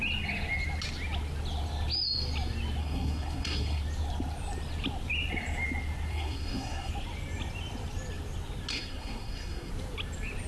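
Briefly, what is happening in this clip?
Outdoor ambience of birds chirping and calling over a low, steady rumble.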